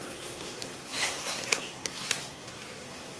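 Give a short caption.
Dry fallen leaves and twigs rustling and crackling under small monkeys moving over the forest floor, in irregular short crackles.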